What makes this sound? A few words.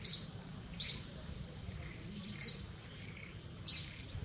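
bird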